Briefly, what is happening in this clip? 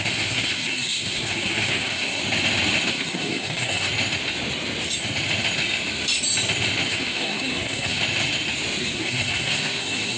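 Freight train of tank cars and covered hoppers rolling past close by: a steady rumble and rattle of steel wheels on the rails.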